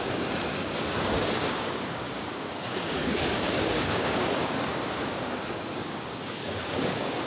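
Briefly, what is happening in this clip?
Small Gulf of Mexico waves breaking and washing up the sand.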